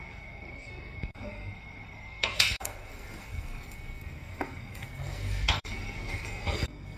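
Kitchen utensil clinking against an aluminium wok and plastic food containers as fried noodles are portioned out: a few sharp clinks and clatters, the loudest about two and a half seconds in. A steady faint high whine runs underneath.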